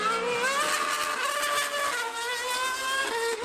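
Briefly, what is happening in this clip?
A Mercedes Formula One car and a Yamaha R1M superbike accelerating hard from a standing start, their engines revving up in pitch and dropping back through several quick upshifts.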